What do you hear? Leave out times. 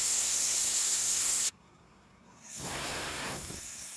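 Compressed air rushing through the nozzle of a homemade graphite-electrode arcjet thruster on a test firing.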